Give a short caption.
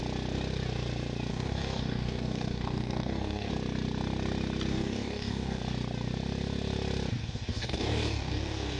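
ATV engine running steadily under load as the quad wades through a water-filled ditch.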